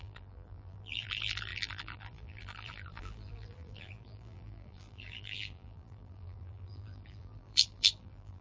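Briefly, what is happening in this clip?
Budgerigars chirping and chattering in short, busy bursts.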